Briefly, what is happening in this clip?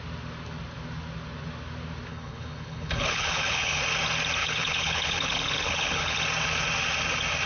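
A mini lathe trimming a spent 5.56 brass rifle case.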